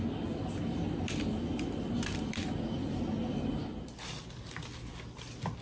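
Light handling noises: a few sharp clicks over a low room hum, turning quieter about four seconds in.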